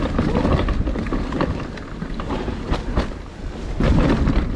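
Mountain bike riding fast down a dirt forest trail: knobby tyres on loose dirt and roots, the bike clattering and rattling over bumps, with wind buffeting the microphone.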